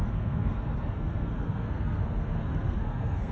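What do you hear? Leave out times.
Steady road noise inside a moving car's cabin: an even low rumble of tyres on pavement and the engine running while driving.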